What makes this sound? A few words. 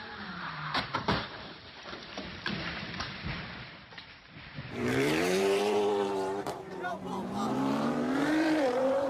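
car engine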